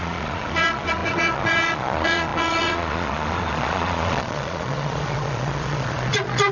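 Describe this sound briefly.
Trucks passing with their diesel engines running, sounding air horns.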